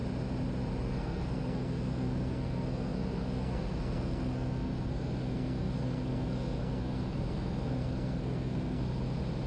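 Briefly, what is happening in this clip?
Piston engine and propeller of a single-engine light aircraft at full takeoff power, heard from inside the cabin. It is a loud, steady drone with rushing air through the takeoff roll and climb-out.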